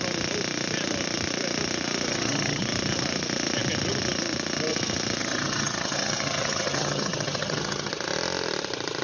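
Model aircraft combustion engine running with a rattling buzz, its pitch gliding down in the second half.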